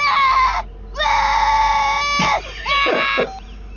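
A high-pitched voice screaming: a short cry at the start, then a scream held on one pitch for over a second, ending in a couple of short falling cries.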